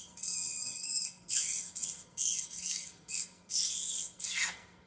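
Puggle puppies squealing and whining: a run of about eight short, high-pitched, wavering squeals.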